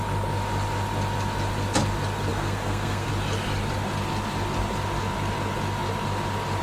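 Steady low hum of aquarium air pumps running the sponge filters and airstones, with a faint constant higher whine above it. One short click about one and a half seconds in.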